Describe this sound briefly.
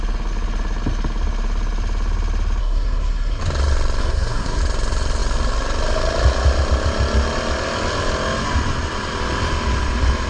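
Racing ride-on lawn mower's engine running hard, heard from on board the mower.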